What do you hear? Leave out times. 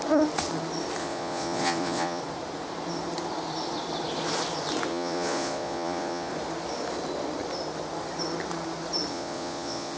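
Flying insects buzzing close around, a steady low drone that goes on throughout.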